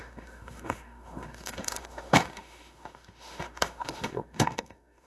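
Handling noise from the recording camera being set down and moved about: scattered knocks, clicks and rustles, with one sharp knock nearly two and a half seconds in.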